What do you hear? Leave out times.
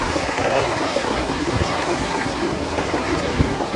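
Swimming pool water running steadily into the grated overflow gutter along the pool's edge.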